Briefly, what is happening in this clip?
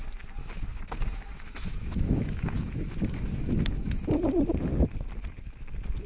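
Giant Trance full-suspension mountain bike descending a rough enduro trail: heavy wind rumble on the microphone over the uneven noise of tyres on dirt and roots, with knocks and rattles from the bike.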